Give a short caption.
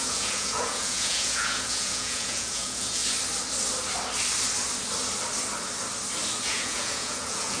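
Water spraying steadily from a handheld shower head in a tiled shower while a dog is bathed, a constant hiss.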